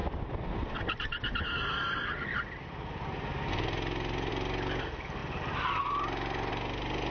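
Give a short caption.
Go-kart engine running hard through a lap, heard from on board the kart.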